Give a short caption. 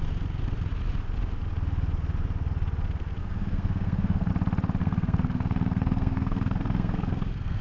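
Royal Enfield Classic 500's single-cylinder engine running steadily while the motorcycle is ridden along the road.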